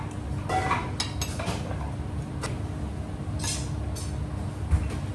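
Cutlery clinking and scraping against a plate in a few short, scattered clicks as a dish is cut and eaten, over a steady low hum. A dull thump about four and a half seconds in.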